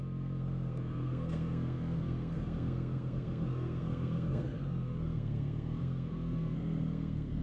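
Triumph Street Triple RS's 765 cc inline three-cylinder engine idling steadily through an aftermarket SC-Project SC-1 exhaust.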